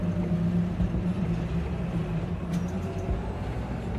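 A motor vehicle's engine running steadily, a low drone that eases off a little about three seconds in.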